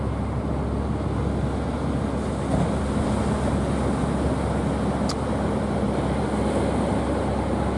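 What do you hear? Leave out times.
A wooden fishing boat's engine running steadily as the boat motors past under way, a low even hum over the wash of water and wind.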